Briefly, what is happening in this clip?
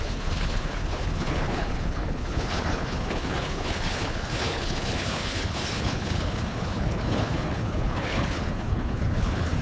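Double-stack intermodal freight train's container well cars rolling past: a steady, loud rumble of steel wheels on the rails.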